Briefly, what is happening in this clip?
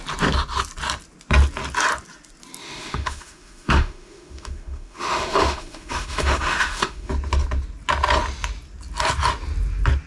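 Kitchen knife cutting raw pork chops on a wooden chopping board: irregular clicks and taps of the blade on the board, with scraping and the tearing of meat as bone and gristle are cut out.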